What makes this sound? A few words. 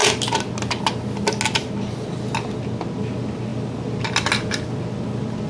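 plastic wrapper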